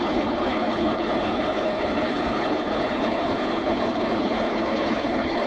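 Minimal techno played loud on a club sound system, captured distorted by a phone microphone. It is a dense, steady wash, thin on bass, with no clear beat standing out.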